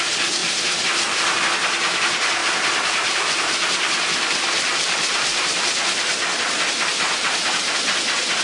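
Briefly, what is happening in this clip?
High-velocity dog dryer blasting air through its hose and nozzle into a thick plush coat.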